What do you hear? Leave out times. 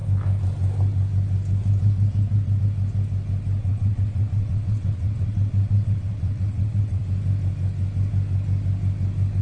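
1971 Oldsmobile 98's 455 V8 running at a steady idle while the car creeps forward.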